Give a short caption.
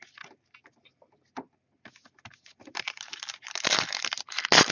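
Trading cards being flipped through by hand.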